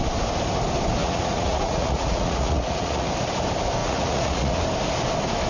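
Waterfall pouring into its pool, heard from close below: a steady, loud rush of falling water.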